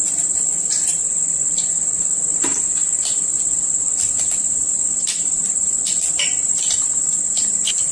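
Mustard seeds starting to splutter in hot oil in a kadai: scattered single pops about once a second, over a steady high-pitched whine.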